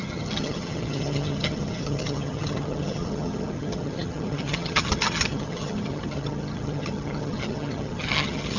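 Steady low hum of a car running, heard from inside the cabin, with faint chewing and a few short clicks about four and a half seconds in.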